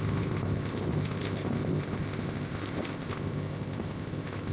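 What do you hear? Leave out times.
Small motorcycle's engine running steadily while riding, under wind and road noise, with scattered light clicks and rattles.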